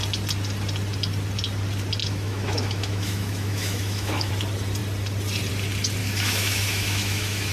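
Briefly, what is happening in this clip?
Freshly pressed garlic sizzling in hot oil in an aluminium wok, a steady hiss. Scattered metallic clicks and scrapes come from the garlic press being squeezed and scraped clean with a knife, over a steady low hum.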